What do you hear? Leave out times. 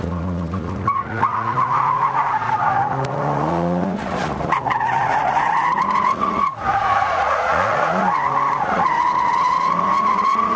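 Nissan S13 Silvia's turbocharged SR20DET four-cylinder, fitted with a TD06-20G turbo, revving up and falling back again and again under throttle while drifting. The tyres squeal steadily through the slides.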